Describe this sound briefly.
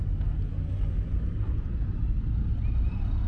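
Wind buffeting the microphone as a low, unsteady rumble, over the hum of distant city traffic.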